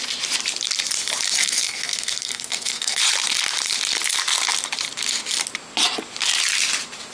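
Foil trading-card pack wrapper crinkling and tearing as it is opened and handled, a dense run of crackles that is loudest near the end.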